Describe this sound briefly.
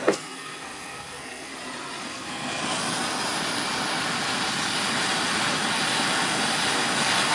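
MAP gas torch flame hissing steadily as it heats a copper tank seam for soft soldering.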